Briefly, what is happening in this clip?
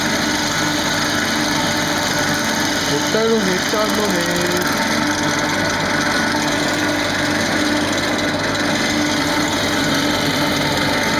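Wood lathe running while a gouge cuts the spinning wood blank: a steady, unbroken sound of the tool shaving wood over the machine's hum.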